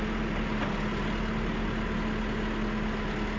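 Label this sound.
chainsaw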